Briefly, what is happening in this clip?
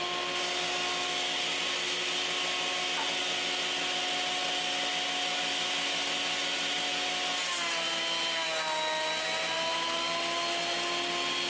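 Portable thickness planer running and planing short sipo mahogany boards, fed one after another.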